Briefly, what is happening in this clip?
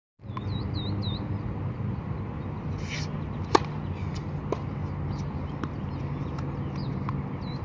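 Tennis serves.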